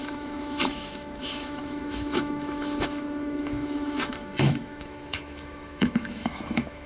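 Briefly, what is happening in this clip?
LG WD-14370FD direct-drive front-loading washing machine in demo mode.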